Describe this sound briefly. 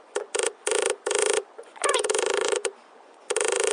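Small hammer striking a freshly annealed sterling silver rod on an unhardened 4140 steel block, drawing the silver out cold.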